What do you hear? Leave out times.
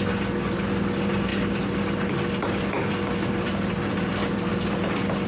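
Light, scattered clicks and taps of utensils and dishes over a faint steady hum.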